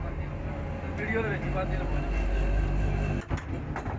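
Indistinct voices over a steady low rumble like passing traffic, which swells in the middle, with a sharp click near the end.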